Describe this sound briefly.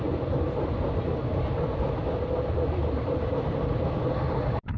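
Steady running noise of a moving train heard from inside, through an open window.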